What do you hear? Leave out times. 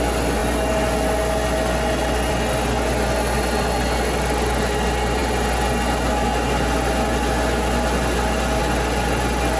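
Kellenberger Kel-Varia UR 175 x 1000 CNC universal cylindrical grinder running through a plunge-grind cycle, its grinding wheel spindle turning and its coolant pump motor on with no coolant: a steady machine hum with a faint held whine.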